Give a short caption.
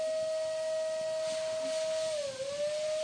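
Electric balloon pump running and inflating a balloon.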